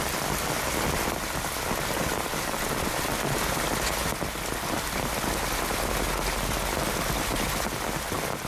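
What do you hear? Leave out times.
Heavy rain falling steadily on a waterlogged yard and its puddles.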